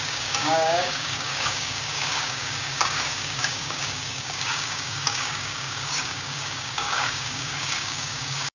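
Chicken, potato and carrot pieces sizzling as they sauté in a frying pan, stirred with a spoon that scrapes and clicks against the pan now and then. The sound cuts off suddenly near the end.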